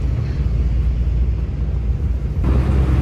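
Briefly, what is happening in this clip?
Bus engine running with a steady low drone and road noise, heard from inside the moving bus.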